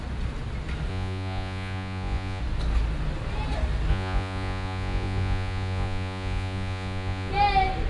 Löhrrondell, square, Koblenz, Deutschland - Löhrrondell 3
Binaural recording of the square. Third of several recordings to describe the square acoustically. More remote, people waiting, entering a shop, leaving, talking on the phone.